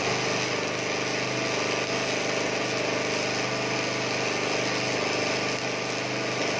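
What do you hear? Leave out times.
Metal lathe running steadily with a faint whine while turning a steel part.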